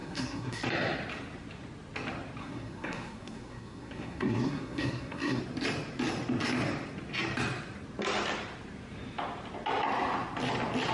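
Irregular clicks, scrapes and knocks of a screwdriver backing out the screws of a pickup's plastic tail light housing and hands working the housing loose, with a few sharper knocks about one, four, eight and ten seconds in.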